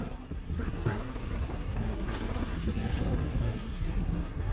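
Wind rushing over the microphone with the steady rumble of a mountain bike's tyres rolling fast down a dirt trail.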